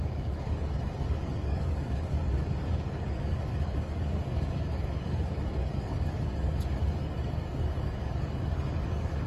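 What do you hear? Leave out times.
Several diesel freight locomotives running as they move slowly past, a steady low engine rumble.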